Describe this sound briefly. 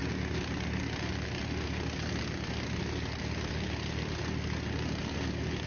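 IMT 533 tractor's three-cylinder diesel engine running steadily under load while driving a flail mulcher that shreds dry corn stalks.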